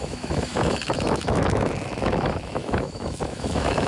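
Minimoto pocket bike's Polini 4.2 two-stroke engine running as the bike circles, with wind buffeting the microphone.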